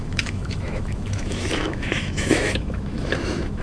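Close-miked mouth sounds of biting into and chewing soft-bun burgers: small wet clicks and smacks, busiest about two seconds in.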